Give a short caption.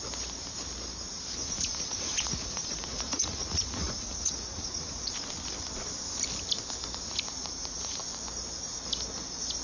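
Steady high-pitched chorus of night insects.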